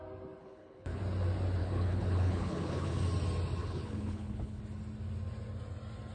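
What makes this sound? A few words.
train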